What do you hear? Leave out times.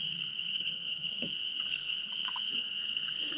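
Steady high-pitched trilling chorus of insects, unbroken, with a few faint soft knocks underneath.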